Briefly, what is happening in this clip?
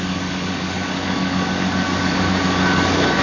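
East Midlands Railway Class 158 diesel multiple unit approaching and passing over the level crossing.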